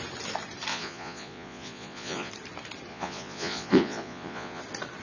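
Glass bangles clicking against one another as they are handled: a scattering of light, sharp taps, the loudest about four seconds in.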